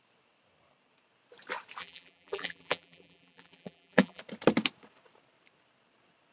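Hooked catfish thrashing and splashing in shallow water as it is grabbed by hand, in two quick flurries of splashes about one and a half and three and a half seconds in.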